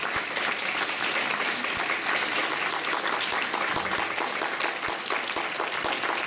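Audience applauding, a crowd of many hands clapping steadily. The applause cuts off abruptly at the end.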